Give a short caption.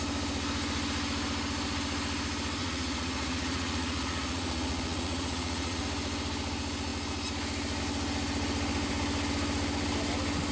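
Band sawmill running steadily, giving a constant, unchanging drone.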